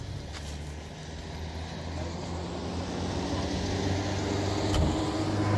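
A motor vehicle engine running with a steady low hum, growing louder toward the end, with one sharp knock about five seconds in.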